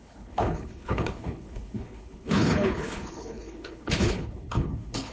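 A metal loaf pan set down on cast-iron gas-stove grates and the oven door shut: a series of knocks and clunks, the loudest nearly two and a half seconds in.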